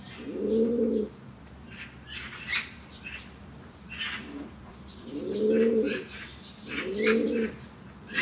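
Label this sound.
pigeon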